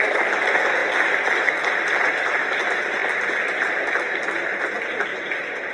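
Spectators applauding a won point in a table tennis match: dense clapping that starts abruptly and slowly dies away.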